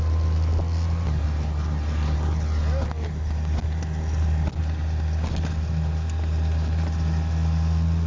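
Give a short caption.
Tohatsu 20 hp outboard motor running steadily at cruising speed, driving an inflatable boat through choppy water.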